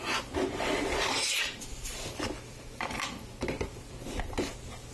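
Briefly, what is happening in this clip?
Lego plastic bricks being handled and snapped together: a run of sharp clicks and taps.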